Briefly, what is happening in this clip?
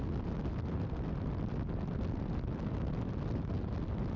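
Steady wind rush over the microphone of a BMW S1000XR motorcycle riding at speed, loud and unbroken, with no change in pace.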